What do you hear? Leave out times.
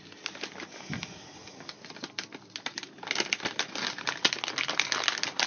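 Cat scratching and scrabbling on a corrugated cardboard scratcher.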